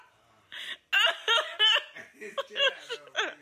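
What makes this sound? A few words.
laughter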